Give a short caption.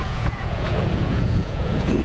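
Wind buffeting the action camera's microphone: a loud, fluttering low rumble, with a few faint clicks and knocks about.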